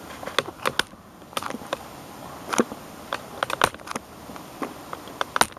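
Radio Shack 12-795 multiband receiver on the AM broadcast band, its speaker giving a low steady hiss broken by sharp, irregular crackles and pops of static, with no station coming through.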